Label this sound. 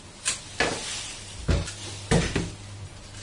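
water tap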